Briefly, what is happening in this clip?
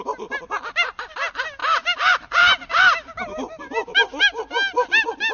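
Birds chirping and calling, many short quick notes one after another, faint.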